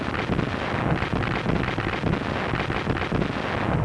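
Rocket barrage from an assault landing craft striking a beach: a loud, dense crackling roar of launches and bursts with no single blast standing out.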